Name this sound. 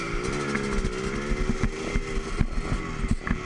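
ATV engine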